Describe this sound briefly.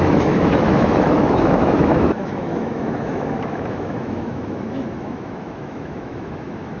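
Outdoor street ambience picked up by the camera microphone.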